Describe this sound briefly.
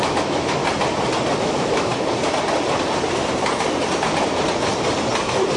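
Steady rattle and clickety-clack of a train's wheels running over rail joints.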